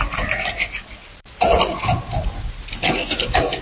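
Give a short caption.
Metal tweezers and a blade picking and scraping thick rust crust off an antique meat grinder part.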